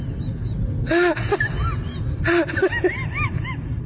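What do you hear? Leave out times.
A man's short wordless vocal sounds: a handful of brief gasps and exclamations, each rising and falling in pitch, over a steady low rumble.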